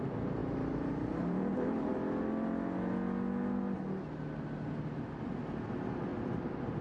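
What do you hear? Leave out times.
Audi TT RS's tuned turbocharged five-cylinder engine pulling hard at highway speed, heard from inside the cabin.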